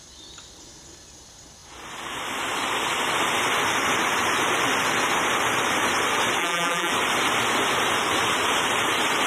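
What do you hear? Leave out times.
Water gushing through the open paddles of a canal lock gate into the lock chamber.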